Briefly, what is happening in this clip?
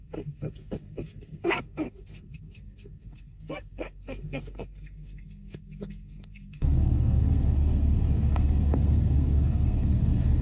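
Newborn puppies making faint, scattered squeaks and small clicks.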